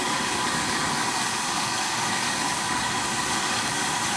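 Small handheld propane torch burning with a steady hiss, lighting the charcoal in a gravity-fed smoker.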